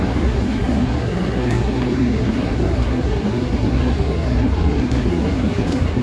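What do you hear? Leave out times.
Steady rumble and hum of a Virginia Railway Express commuter train standing at the platform, with a few faint clicks.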